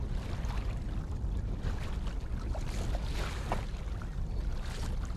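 Wind buffeting the microphone in a steady low rumble, with choppy waves slapping and splashing against the kayak hull, a little busier about three seconds in.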